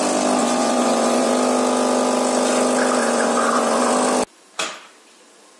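Saeco X-Small espresso machine's vibration pump running steadily through the brewing cycle, a hum with a hiss of water, cutting off suddenly about four and a half seconds in. A single sharp click follows just after.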